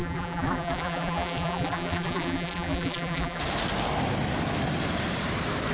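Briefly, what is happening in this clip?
Road traffic: cars passing close by, engine and tyre noise swelling and fading.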